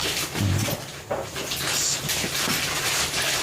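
A pen drawn along a ruler across paper, scratching as a line is ruled.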